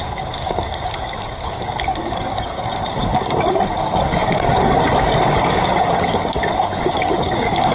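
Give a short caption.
Scuba divers breathing through regulators underwater.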